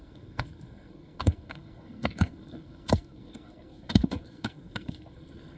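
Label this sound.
digging tool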